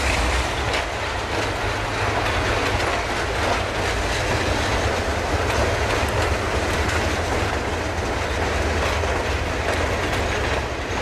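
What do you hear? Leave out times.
Minnesota Commercial diesel locomotive passing close under heavy throttle, its engine running with a deep steady sound. The freight cars behind it roll by with the wheels clicking over rail joints.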